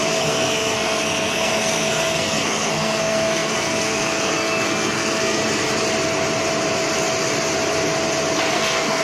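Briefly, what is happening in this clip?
Air blower of a cupola furnace running steadily: a loud rush of air with a constant whine.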